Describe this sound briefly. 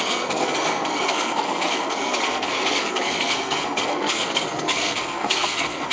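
7¼-inch gauge American-style miniature steam locomotive running along its track: a steady rushing of the running engine and wheels with rapid clicking throughout.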